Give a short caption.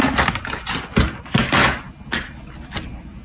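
Cardboard marker box and plastic felt-tip markers handled on a tabletop: a run of separate clicks and knocks.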